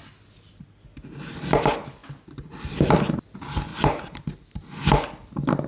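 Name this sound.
peeler and knife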